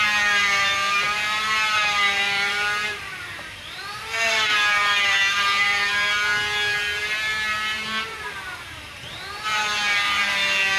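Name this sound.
tone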